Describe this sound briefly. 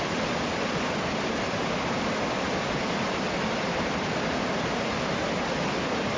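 Large waterfall in high flow after heavy rain: a steady, dense rush of white water pouring over granite ledges.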